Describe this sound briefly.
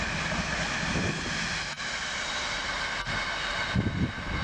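Long freight train of covered wagons, hauled by an electric locomotive, passing through at speed.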